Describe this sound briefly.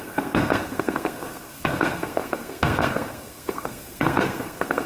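Aerial firework shells bursting in a display.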